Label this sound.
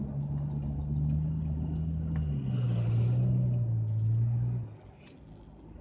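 car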